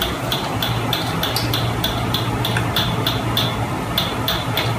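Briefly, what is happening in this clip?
Homemade magnet-motor rig driven by a 12 V electric motor running.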